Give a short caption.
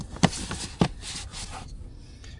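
Hard plastic under-hood trim cover being pressed and knocked into place by hand.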